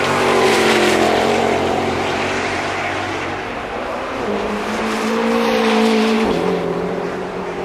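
Car engines running hard past the spectators, the engine note swelling twice, loudest about half a second in and again around five and a half seconds in, with sudden jumps in pitch.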